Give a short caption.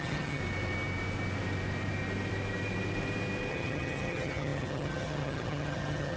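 Cabin sound of a New Flyer C40LF bus under way, its Cummins C Gas Plus engine modified to run partly on hydrogen.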